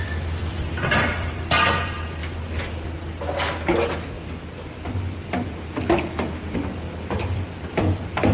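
Factory floor ambience: a steady low hum under scattered, irregular clicks and knocks.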